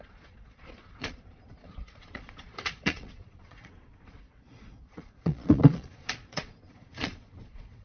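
The aluminium frame of a pop-up scissor canopy tent being worked at its legs: a string of sharp clicks and knocks, the loudest cluster about five and a half seconds in, as the leg sliders are pushed up to lock.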